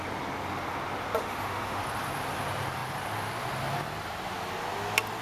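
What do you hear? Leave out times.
Road traffic: cars running along a nearby road, a steady hum and rush of engines and tyres. A few short sharp clicks over it.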